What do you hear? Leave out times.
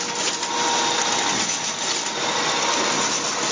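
Duplo 1060 twin-tower paper collator running, its feed rollers and sheets making a fast, steady clatter over a constant machine whine.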